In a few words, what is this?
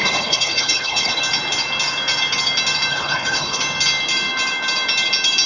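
crossing bell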